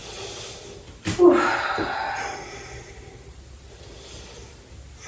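A woman's audible breathing: a short voiced sigh on the exhale about a second in, then a soft breath near the end.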